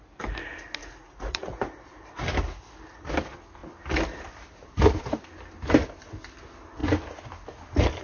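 Footsteps walking at a steady, slow pace, about one step a second, each step a short knock.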